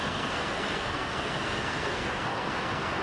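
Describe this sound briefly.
Loud, steady rush of freefall wind buffeting a wrist-mounted camera's microphone during a tandem skydive.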